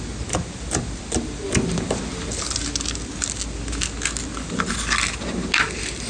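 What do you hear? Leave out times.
Sharp clicks and taps of small plastic clay pots being handled and their snap-on lids opened, irregular and spread throughout.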